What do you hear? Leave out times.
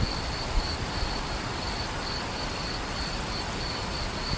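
Shallow river running over a stony bed in a steady rush.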